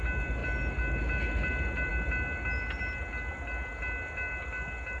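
Railroad grade-crossing bell ringing steadily at about three strikes a second, then stopping near the end, over a low rumble.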